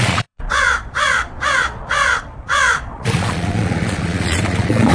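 A crow cawing five times in quick, even succession, a little under two caws a second, with near silence between the caws.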